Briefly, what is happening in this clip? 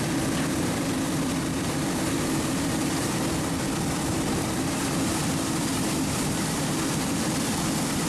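Claas Lexion 460 combine harvester running steadily under load while cutting oilseed rape: a constant drone of engine and threshing machinery with a steady low hum, unchanging throughout.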